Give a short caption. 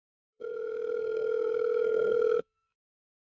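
Telephone ringback tone, as heard by a caller waiting for an answer.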